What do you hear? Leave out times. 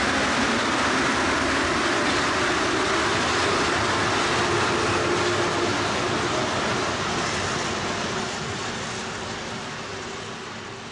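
Paris Métro MP59 rubber-tyred train pulling out of a station.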